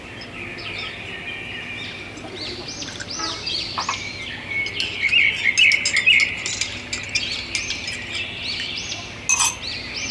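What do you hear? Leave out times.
Small songbirds chirping and twittering in bursts of quick, high notes.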